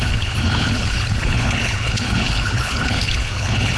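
Water lapping and sloshing against a plastic sit-on-top kayak's hull as it is paddled along, over a low steady rumble.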